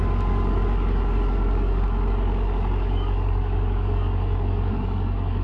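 A Mahindra Yuvo 585 Tech Plus tractor's diesel engine runs steadily under load, pulling a five-tine cultivator through the soil in low gear. The sound breaks off briefly near the end.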